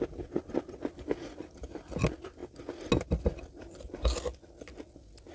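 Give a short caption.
Close-miked mouth sounds of biting and chewing chunks of Turkestan edible clay coated in wet clay paste: dense crisp clicks and crunches with wet smacking. A metal spoon clinks now and then against a glass bowl.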